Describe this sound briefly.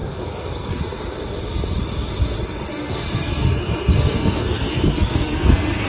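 Turbine engine of a 1/5-scale BVM F-16 RC model jet in flight, heard at a distance as a steady rushing jet noise with a faint high whine.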